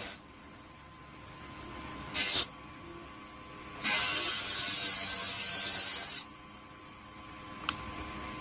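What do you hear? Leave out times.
Homemade DC-motor mini disc sander with a block of wood pressed against its spinning sanding disc again and again.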